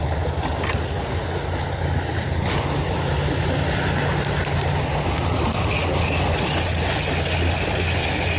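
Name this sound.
insects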